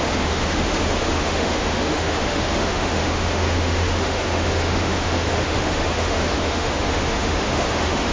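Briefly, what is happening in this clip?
Steady rushing of a waterfall and stream.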